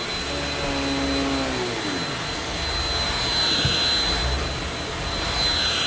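Stick vacuum running with a steady high whine over a hiss, which swells twice as the floor head is pushed back and forth. A lower hum drops in pitch about two seconds in.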